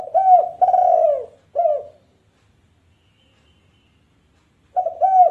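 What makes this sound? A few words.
dove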